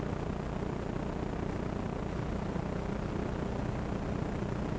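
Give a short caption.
Steady low rumbling background noise that does not change, with no bird calls or pecking standing out.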